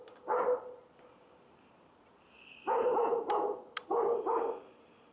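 A dog barking: two single barks, then a quick run of barks about two and a half seconds in, two more, and another pair near the end.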